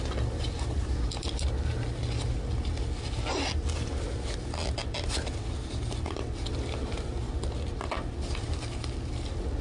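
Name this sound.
zipper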